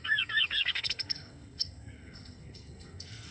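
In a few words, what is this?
babbler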